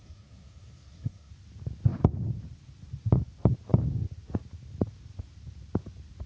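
Low, steady rumble inside an airliner's cabin on final approach, with irregular dull thumps and knocks, one every half-second to a second.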